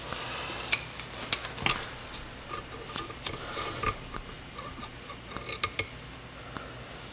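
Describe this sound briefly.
Irregular light metallic clicks and clinks of a wrench and loosened cylinder head bolts against a motorcycle engine's aluminium cylinder head, as the head bolts are worked out by hand.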